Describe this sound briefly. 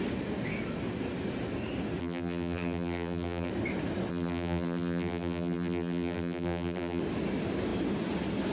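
Freight train of open-top wagons rolling past.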